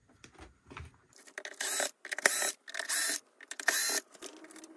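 Electric screwdriver whirring in four short spurts as it backs out the screws holding the UPS's back panel, followed by a fainter steady hum.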